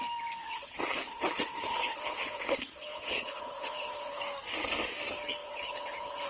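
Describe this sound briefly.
A steady high insect drone runs throughout, over light eating sounds: chewing and soft clicks of chopsticks against a rice bowl.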